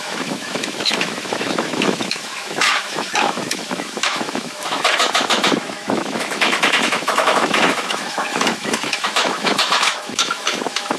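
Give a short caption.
A steel pry bar prying the slats off an old wooden pallet: a rapid, irregular string of sharp cracks and knocks as nailed boards split away and clatter onto the concrete floor.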